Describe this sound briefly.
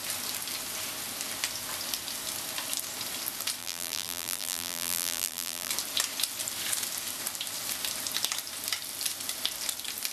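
Coated chicken pieces sizzling in shallow oil in a frying pan: a steady frying hiss with frequent small pops and crackles as the pieces are turned with chopsticks.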